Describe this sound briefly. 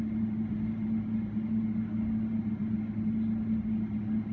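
Steady cabin drone of a Boeing 777-300ER taxiing with its GE90 engines at idle.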